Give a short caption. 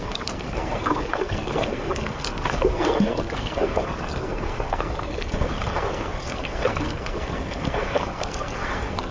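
Kayak being paddled: the paddle blades dip and splash at irregular intervals and water laps at the hull, over a low steady rumble.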